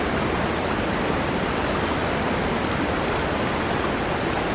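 Steady rushing of flowing river water, an even hiss-like wash.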